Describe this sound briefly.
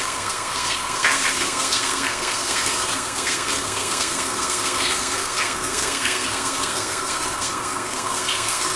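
Shower running steadily: a constant hiss of falling spray, dotted with many small, sharp splashes of drops.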